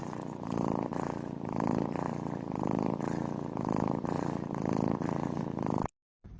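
A cat purring steadily, swelling and fading about once a second. It cuts off suddenly about six seconds in, and a fainter outdoor sound follows.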